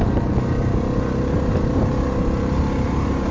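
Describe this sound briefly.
Yamaha Grizzly 660 ATV's single-cylinder four-stroke engine running loud while riding a trail.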